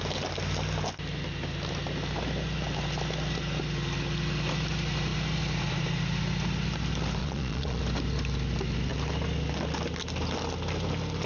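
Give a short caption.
Mercedes-AMG G63's 4.0-litre biturbo V8 running at low revs, with the tyres crunching and crackling over a loose gravel track.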